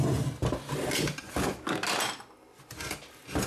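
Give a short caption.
Handling noise as the amplifier is worked on: scattered clicks.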